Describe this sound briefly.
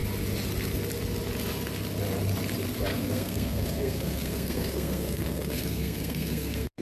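Small çöp şiş meat skewers sizzling on a charcoal grill, a steady hiss with small crackles.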